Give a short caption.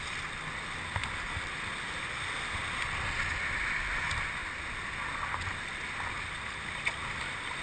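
Water splashing and lapping around a kayak on open water.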